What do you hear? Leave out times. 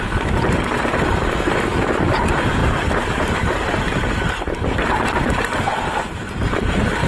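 Ibis Mojo HD3 mountain bike riding down a dirt trail: wind buffeting the microphone over the rumble of tyres rolling on dirt and the bike rattling.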